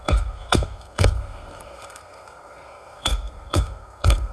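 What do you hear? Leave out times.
Hatchet chopping into a thin standing sapling near its base.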